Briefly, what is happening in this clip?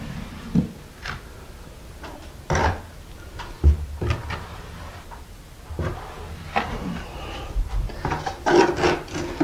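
1/4-inch square-notch trowel scraping thin-set mortar across a shower ceiling board, in short separate strokes with pauses between them.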